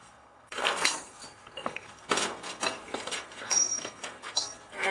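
A padlock clinking and knocking against the steel hasp of a rusty sheet-metal barn door as it is unlocked and worked off, with several sharp clacks, some followed by brief metallic rings. A longer, rougher sound comes about four and a half seconds in.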